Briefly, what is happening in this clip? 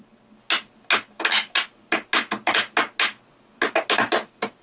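Small magnetic balls clicking and clattering as they are handled, snapped together and reshaped by hand. The sound comes as single sharp clicks and quick runs of clicks, with fully silent gaps between them.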